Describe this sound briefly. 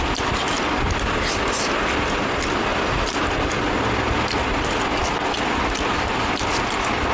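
Fingers mixing rice and fish curry on a metal plate, with scattered small clicks against the plate and soft eating sounds.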